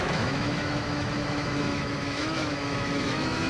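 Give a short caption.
Wind rushing over the onboard camera of a Firebird Stratos RC plane in flight, with the hum of its electric motors and propellers.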